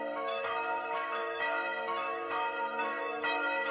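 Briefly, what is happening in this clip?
Several large bronze church bells swinging and ringing together in a full peal, their strikes overlapping in a steady, unbroken stream, heard close up in the belfry.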